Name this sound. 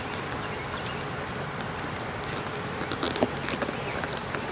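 outdoor ambience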